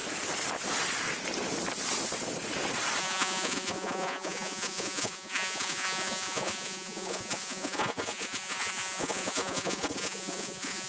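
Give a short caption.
Wind rushing over the camera microphone during a fast downhill run on snow, mixed with the hiss and scrape of edges sliding over packed snow.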